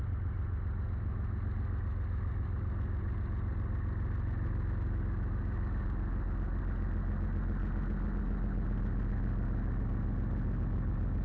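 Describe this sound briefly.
Canadian Pacific coal train's cars rolling past at close range.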